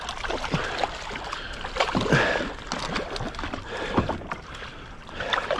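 A hooked brown trout thrashing at the surface beside a kayak, splashing in a series of short irregular bursts, with the loudest about two seconds in.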